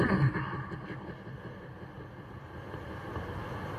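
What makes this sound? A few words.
background noise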